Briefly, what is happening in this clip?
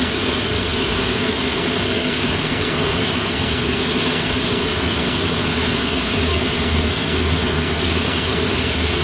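Steady hiss with a low hum underneath from a stovetop pan of squid rings, tomato and shallots cooking, with no stirring or clatter.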